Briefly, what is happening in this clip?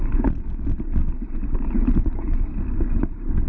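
Mountain bike rolling fast over a dirt forest trail, heard through a GoPro: a steady low rumble of tyres and wind on the microphone, with frequent rattles and knocks from the bike jolting over bumps.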